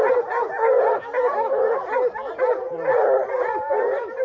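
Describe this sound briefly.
Several hunting hounds baying without a break at a black bear they have treed, their long bawling calls overlapping. It is the tree bay that tells the hunters the bear is up a tree.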